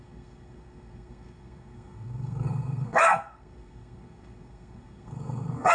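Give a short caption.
A dog barking.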